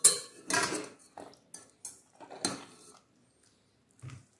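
Steel tongs clinking and scraping against a steel pressure cooker and plate as boiled raw mangoes are lifted out. There are a few separate metallic clinks with a short ring, the clearest just after the start, just under a second in and a little before three seconds in, and a faint knock near the end.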